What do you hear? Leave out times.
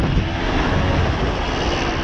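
Suzuki LT80 ATV's small two-stroke single-cylinder engine running, its pitch rising and falling repeatedly as the throttle is opened and eased off.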